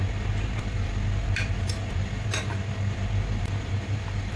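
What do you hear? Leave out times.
Ladle scooping thin curry sauce in a terracotta dish: scattered light clicks and soft squishy liquid sounds over a steady low hum.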